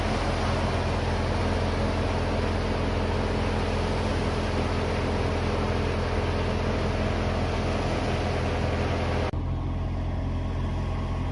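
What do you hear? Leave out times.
Fiat 640 tractor's four-cylinder diesel engine running steadily under load, driving a wheat thresher whose drum and blower add a dense hiss.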